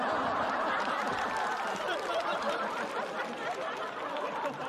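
Studio audience laughing hard at a punchline, with some clapping mixed in, loudest at first and slowly dying down.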